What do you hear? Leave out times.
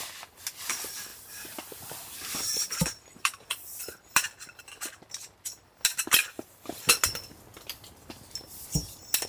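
Camp gear being handled and packed: irregular rustling and handling noise with many sharp clicks and light metallic clinks.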